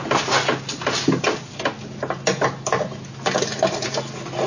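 Irregular light metallic clicks and ticks, several a second, of a 7/16 wrench working the nuts on an electric golf cart's forward/reverse switch.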